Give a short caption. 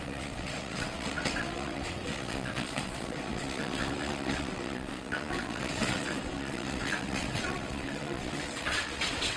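Passenger coach of a moving train heard from inside the carriage: a steady rumble of the wheels on the rails, with irregular clicks and knocks from the track.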